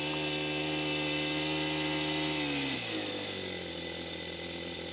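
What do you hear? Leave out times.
Small 15 cc four-stroke model engine of a 1:8 scale BAT tracked dozer running at high revs.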